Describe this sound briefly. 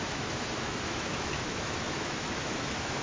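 Mountain valley stream rushing steadily: an even, unbroken wash of water noise.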